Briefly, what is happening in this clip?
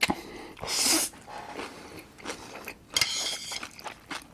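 Close-miked eating of thick Jjapaghetti black-bean noodles.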